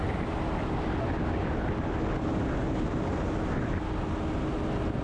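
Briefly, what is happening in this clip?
A vehicle driving along a road: steady engine and road noise with a low rumble and a faint steady hum.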